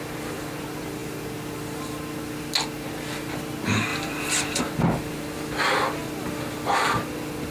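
A steady low electrical hum in a small room. About two and a half seconds in comes a sharp click, then a few short noisy bursts and a dull thump.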